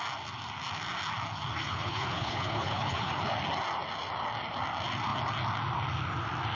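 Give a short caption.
A Mikoyan MiG-29 fighter's twin turbofan engines giving steady jet noise as it flies its display, with people talking underneath.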